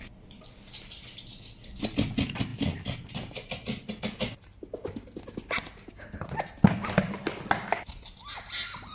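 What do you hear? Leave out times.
Fennec fox vocalising: runs of quick clicking chatter.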